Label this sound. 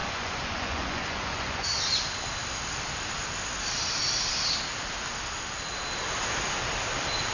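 insects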